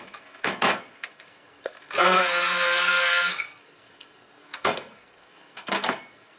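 Hand-held stick (immersion) blender running in one short burst of about a second and a half, a steady motor hum. Scattered knocks and clicks of utensils and containers being handled come before and after it.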